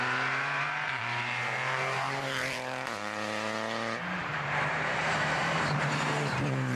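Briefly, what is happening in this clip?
Rally cars driving a tarmac special stage at racing speed, one after another. The engines rev hard and drop in pitch again and again through gear changes and braking for corners.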